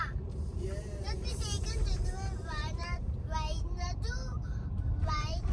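Steady low rumble of a car driving, heard from inside the cabin, with voices over it throughout.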